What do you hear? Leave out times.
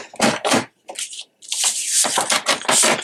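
A sheet of patterned craft paper is handled, giving short rustles and scrapes as it is lifted, shifted and slid into place on a paper trimmer.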